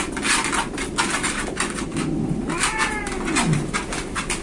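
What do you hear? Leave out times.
Domestic cat growling low in a standoff with a dog.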